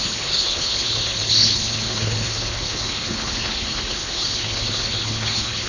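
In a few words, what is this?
insects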